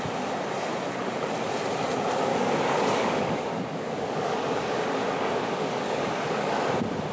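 Surf washing on a sandy beach, with wind gusting on the microphone. A single brief knock comes near the end.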